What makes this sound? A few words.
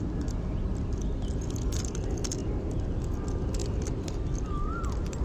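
outdoor ambience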